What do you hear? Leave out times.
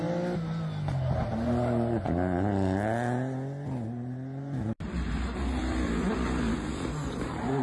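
Rally car engines revving hard and falling away through gear changes and corners, with tyres skidding.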